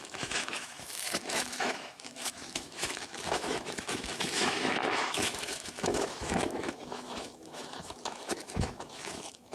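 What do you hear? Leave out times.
Soaked bar soap squeezed and mashed by hands in a basin of foamy water.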